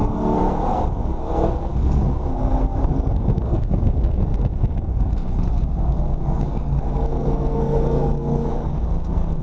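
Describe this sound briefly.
Ford 351 Windsor small-block V8 in a BMW E34 race car, heard from inside the cockpit under hard racing use: its pitch climbs through the revs and drops back several times on shifts and lifts, over a heavy rumble of road and wind noise.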